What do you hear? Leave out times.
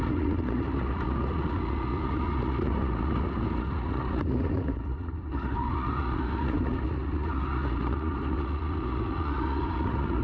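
RC car driving fast on asphalt, heard from a camera riding on the car: a loud, steady rumble of tyres and chassis vibration under a motor whine that rises in pitch several times as the car speeds up. A short burst of noise comes just before it sets off.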